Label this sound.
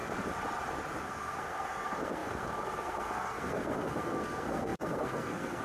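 jet airliner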